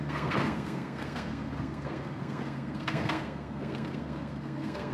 Soundscapes > Urban
A work crew demolishing a house. An excavator tears away at the structure as various other machines and trucks work to haul away the debris. Lots of crisp crunching. Eventually the excavator is able to push the house down while the other workers cheer and celebrate.
outside, crunch, wood, ambience, loud, urban, work, machinery, noise, city, crash, field-recording, destruction, bang, demolition